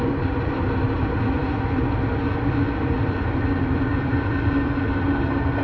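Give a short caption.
Running sound inside a chopper-controlled Tokyo Metro 03 series motor car: traction motors and wheels on the rails make a steady rumble, with several steady tones from the chopper and motor equipment.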